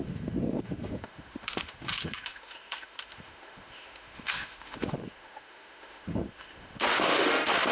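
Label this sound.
rifle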